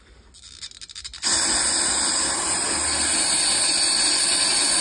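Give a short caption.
An aerosol cleaner sprays through a red straw into the ports of a small weed eater carburetor, flushing gummed-up passages.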